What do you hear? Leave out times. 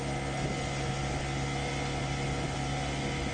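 Small boat's motor running steadily underway, a constant low hum with overtones.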